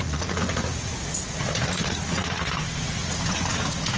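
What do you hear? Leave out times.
Miniature railway train running along its track, heard from a riding car. The locomotive gives a steady low hum under clicks and rattles from the wheels and cars.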